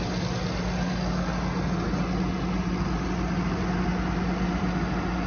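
An engine idling steadily, with an even low hum and no change in speed.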